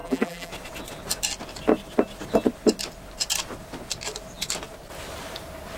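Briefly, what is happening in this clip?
Light, scattered clicks and taps of steel on steel as a split steel sleeve is spread by pushing in its set screws and worked onto a tool and cutter grinder shaft.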